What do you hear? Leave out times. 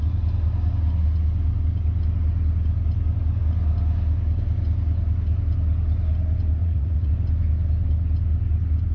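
1957 Ford Thunderbird's V8 running steadily on the move: a low, even engine drone with road noise.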